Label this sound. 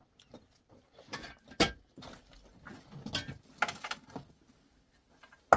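knocks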